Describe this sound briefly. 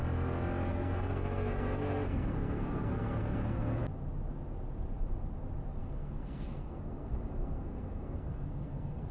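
Toyota Tundra's 5.7-litre V8 through an MPI Performance Series (Aggressive) exhaust, heard from inside the cab, pulling under throttle with a slowly rising note.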